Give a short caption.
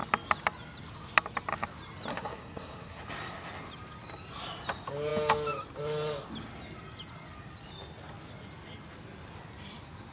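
Domestic hen clucking.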